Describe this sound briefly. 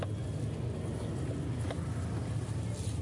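Steady low drone of a boat engine running, with a few sharp knocks of a knife chopping fish on a wooden block.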